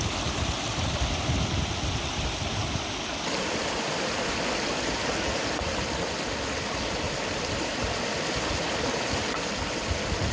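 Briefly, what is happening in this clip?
Shallow rocky river flowing steadily, a constant rush of water over stones.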